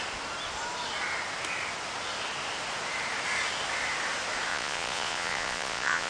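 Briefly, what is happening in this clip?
Strong monsoon wind rushing steadily through the leaves of teak trees.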